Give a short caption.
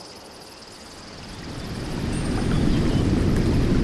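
Forest ambience with a steady high-pitched insect drone.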